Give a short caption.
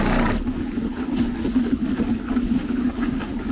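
Horses chewing hay close up, a steady crunching grind.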